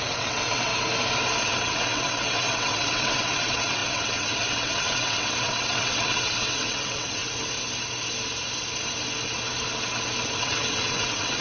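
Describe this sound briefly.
Steam hissing steadily out of the outlet of a Dunham No. 1 steam trap with a MEPCO 1E diaphragm, blowing through because the trap has not yet sealed up.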